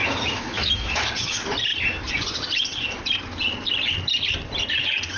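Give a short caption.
A flock of budgerigars in a breeding aviary chattering, many birds calling at once in a dense, unbroken stream of short chirps and squawks: the sound of a colony in breeding condition.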